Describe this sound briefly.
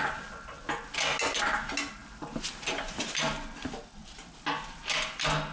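Shop press with a hand-pumped hydraulic bottle jack being worked, giving irregular metallic clanks and rattles as the press is loaded against the old front wheel bearing in the steering knuckle.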